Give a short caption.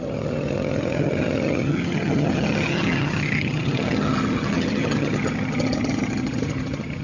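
A motorcycle rides past close by.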